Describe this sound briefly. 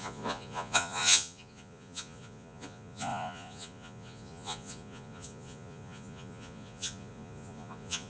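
Metal spoon clinking and scraping in a bowl of beef-intestine hot pot, with some chewing.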